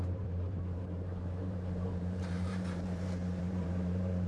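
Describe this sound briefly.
Azalea Maru passenger ferry's engines droning steadily with a deep, unchanging hum, heard on the open deck over a hiss of wind and water rushing past the hull.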